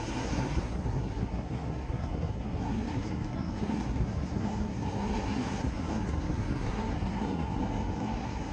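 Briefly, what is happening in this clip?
Dirt oval race car's engine running hard, heard from inside the cockpit, its pitch rising and falling over and over with the throttle, under heavy road and wind noise.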